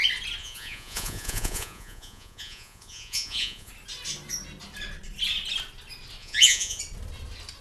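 White-faced cockatiels flapping their wings in a wire cage, with a flurry of wingbeats about half a second in, and short chirping calls several times, the loudest near the end.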